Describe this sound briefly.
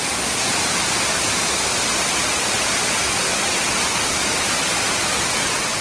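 Shizuku waterfall pouring steadily into its pool: an even rush of falling water that dips slightly in level a few times.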